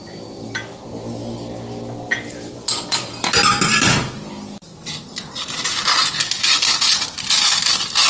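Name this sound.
sandpaper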